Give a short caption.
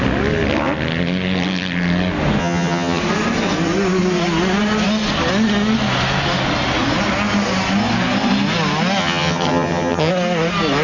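Motocross dirt bike engines running on the track, revving up and dropping back again and again as the riders work through the course.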